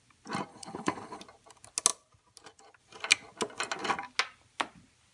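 Ethernet patch cable being unplugged and handled: irregular clicks of plastic RJ45 connectors and latches with rustling of the cable, stopping about four and a half seconds in.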